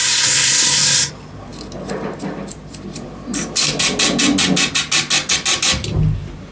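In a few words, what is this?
aerosol spray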